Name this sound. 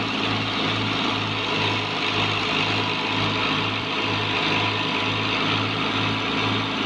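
tractor thresher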